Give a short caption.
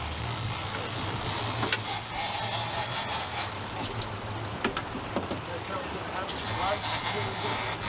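Boat motor running steadily under wind and sea noise while line is wound in on a big-game reel.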